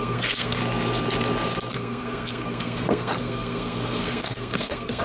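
Baseball trading cards rustling, sliding and tapping as they are handled and set down on a stack, with a few sharp clicks. A faint steady whine runs underneath.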